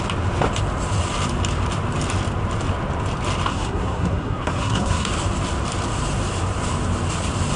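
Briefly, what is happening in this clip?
Steady running noise inside the cabin of a Renfe AVE S-102 (Talgo 350) high-speed train at speed: a low rumble and hiss with a faint steady whine.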